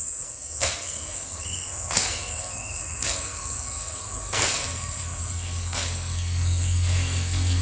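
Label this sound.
insects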